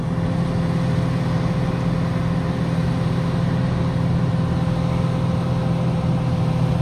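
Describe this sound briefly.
Large farm-machinery engine running at a steady speed.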